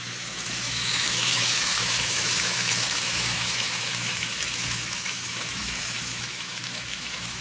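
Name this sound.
sizzling food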